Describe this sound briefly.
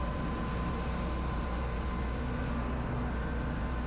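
Universal U650 tractor's diesel engine running steadily, heard from inside the cab.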